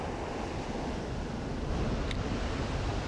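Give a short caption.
Surf breaking and washing against a rocky shoreline, with wind buffeting the microphone in a low rumble.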